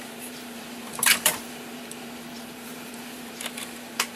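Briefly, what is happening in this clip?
Scattered clicks and knocks of small parts and a screwdriver being handled while bellows are screwed into a wooden cuckoo clock case.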